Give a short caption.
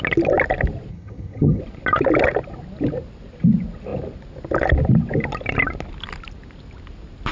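Water sloshing and gurgling around a GoPro's underwater housing held just under the surface beside a boat hull.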